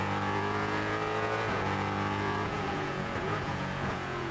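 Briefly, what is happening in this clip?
Ford GT GT1 race car's 5.3-litre Roush Yates V8, heard from inside the cockpit, accelerating hard through the gears, its pitch climbing and dropping back at each upshift.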